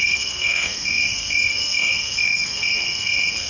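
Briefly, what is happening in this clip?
Night insects chirring: a faint, steady rapid cricket trill.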